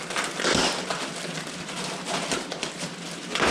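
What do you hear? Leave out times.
Clear plastic packaging bag crinkling and rustling as it is handled and opened.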